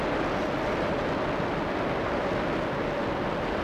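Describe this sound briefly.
Steady in-flight noise of a model ASW 15 sailplane, heard through a keychain camera riding on board: a constant loud rush of motor and airflow with one steady hum running through it.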